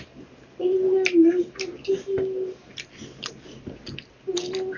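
A child chewing a crunchy Hansel biscuit, with many short crisp crunches, while humming a steady note through her full mouth for about two seconds from about a second in and again near the end.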